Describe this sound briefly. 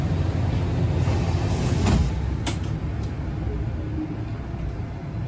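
Inside a city bus: the low rumble of the engine and drive fades steadily as the bus slows.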